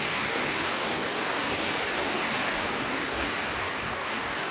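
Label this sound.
rushing water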